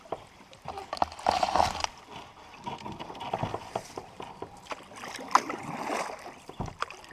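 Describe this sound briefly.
Canoe paddle strokes on calm river water: irregular splashes, swirls and drips as the canoe is paddled along.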